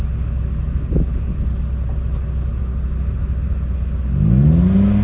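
Off-road rally car engine running on a dirt track: a steady low rumble, then about four seconds in it gets louder, the engine pitch rising and then dropping.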